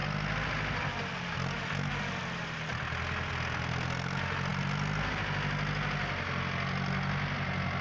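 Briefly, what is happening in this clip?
Ostrówek backhoe loader's diesel engine running while the machine drives and manoeuvres.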